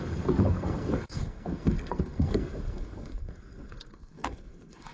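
Water sloshing and lapping against a fishing kayak's hull. About a second in, the sound drops quieter, and there are a few sharp clicks and knocks from rod and gear being handled on board.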